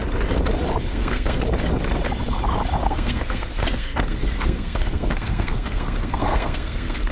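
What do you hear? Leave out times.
Mountain bike riding down a dirt singletrack: a steady low rumble of tyres and wind on the helmet-level microphone, with scattered rattles and knocks from the bike over rocks and roots.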